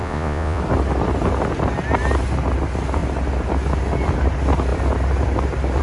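Wind buffeting the microphone on the open deck of a river ferry under way, in irregular gusts, over the steady low drone of the ferry's engine.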